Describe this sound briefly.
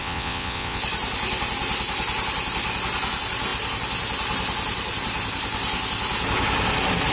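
Stationary engine running steadily, driving a band sawmill as a palm trunk is fed through the blade.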